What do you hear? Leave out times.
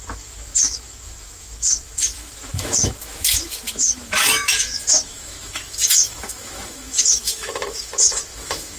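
Kitchenware being handled.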